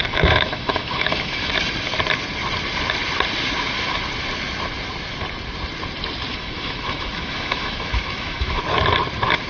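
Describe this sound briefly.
Sea water lapping and splashing right at a camera held at the water's surface.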